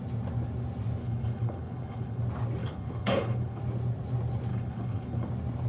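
Steady low hum of room machinery, with one sharp knock or clatter about three seconds in and a faint tick shortly before it.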